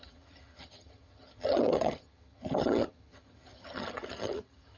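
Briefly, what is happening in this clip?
Rustling and rubbing as white cotton-gloved hands handle and turn a corduroy sneaker.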